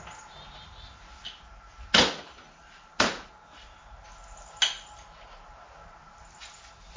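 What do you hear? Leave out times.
Hand tools and metal parts clinking, knocking and clattering at irregular intervals, with a tool chest being rummaged, while a motorcycle's rear wheel is taken off.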